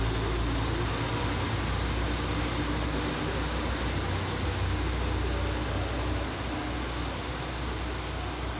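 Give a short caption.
HOT7000-series diesel railcar idling with a steady low engine hum.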